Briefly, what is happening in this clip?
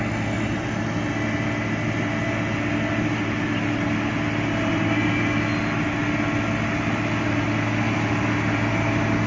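Diesel engine of a single-drum road roller running steadily as it drives over a dirt road bed, with one sharp knock late on.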